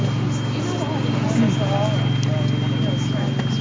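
Steady low engine-like hum with a fine regular pulse, the loudest sound, with faint distant voices talking over it and a thin steady high tone.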